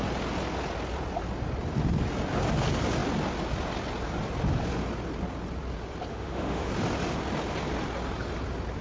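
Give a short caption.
Wind buffeting the microphone in repeated low gusts over a steady wash of sea waves.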